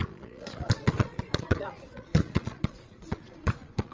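Volleyballs being hit and bouncing on a hard dirt court: an irregular series of sharp smacks and thuds, several a second.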